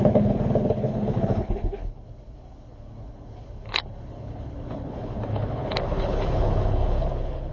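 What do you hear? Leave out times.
Yamaha RXZ single-cylinder two-stroke engine in an RX King frame running steadily.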